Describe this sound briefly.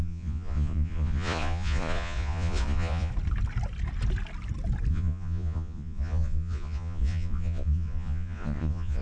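Wind rumbling on the microphone aboard a small fishing boat on the water, with scattered small knocks and clicks throughout.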